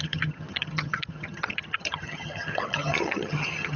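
Scattered, irregular sharp clicks and ticks over a low rumble of wind and waves washing over concrete.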